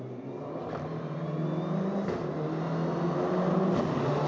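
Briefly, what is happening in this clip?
Rally cars at full throttle.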